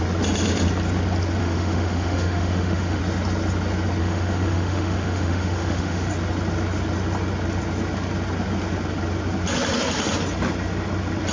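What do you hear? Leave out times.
Komatsu D31P crawler dozer's diesel engine running steadily with a deep hum while it pushes dirt.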